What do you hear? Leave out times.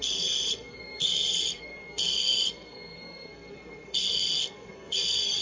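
System Sensor horn strobe sounding in the temporal-three evacuation pattern.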